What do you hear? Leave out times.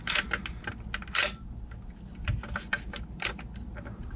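Hard plastic clicks, knocks and rattles of a 3D-printed airsoft gun being taken apart by hand, its printed parts and spring-loaded slide assembly handled and set down.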